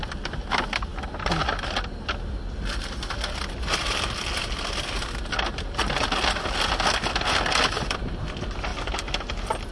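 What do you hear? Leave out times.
Car cabin with the engine's low rumble and bursts of clattering and jangling.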